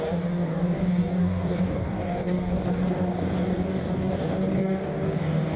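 Kart engine idling steadily: a constant even drone with no revving.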